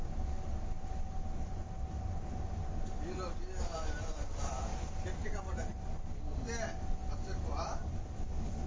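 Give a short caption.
Cabin noise of a Volvo B11R sleeper bus cruising on the highway: a loud, steady low road-and-drivetrain rumble with a faint steady hum above it. People talk briefly a few times in the background.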